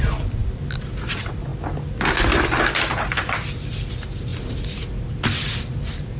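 Brown paper pattern piece and fabric rustling and brushing as the paper is laid on folded fabric and smoothed flat by hand, in a few soft bursts, the longest about two seconds in.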